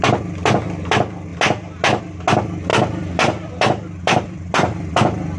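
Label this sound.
beat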